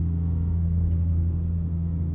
奎璧山地質公園, Penghu County - The distant sound of fishing vessels
The distant sound of fishing vessels
Zoom H2n MS+XY
Penghu County, Huxi Township, 21 October